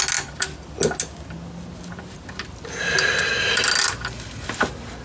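Hand ratchet clicking as it is worked back and forth on a socket, tightening an oil filter housing cap. A few separate clicks in the first second or so, then a quicker run of clicks about three to four seconds in.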